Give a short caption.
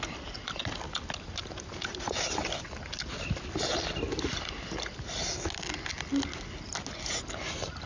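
Close-up eating sounds of grilled spiced duck: irregular crunching, chewing and tearing of the roasted meat and skin, with many small sharp clicks and crackles.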